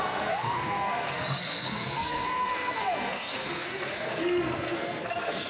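A basketball being dribbled on a gym's hardwood floor during a game, with players' voices ringing in the large hall.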